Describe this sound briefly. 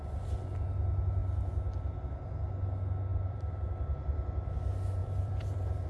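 An exo commuter train's Bombardier ALP-45DP locomotive standing at the station with its diesel engines running, a steady low rumble. Air hisses several times from the train's brake system.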